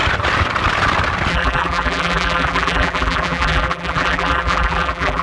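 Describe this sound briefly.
Motorcycle riding at road speed, wind rushing over the microphone with the engine running underneath.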